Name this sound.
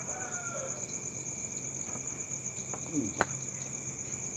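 crickets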